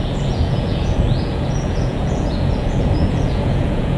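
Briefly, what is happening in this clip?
Narrow-gauge diesel field-railway locomotive running steadily, its low engine drone even, as it hauls a train of peat wagons.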